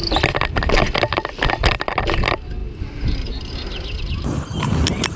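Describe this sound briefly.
BMX bike rolling over a path, heard from a handlebar-mounted camera.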